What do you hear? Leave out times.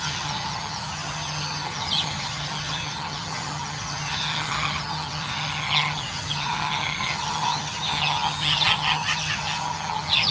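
A dawn chorus of many bird species in African bushveld: chirps, sharp rising whistles and a fast trill over a string of low repeated calls, with a steady low hum underneath.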